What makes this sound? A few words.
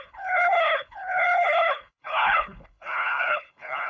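babirusa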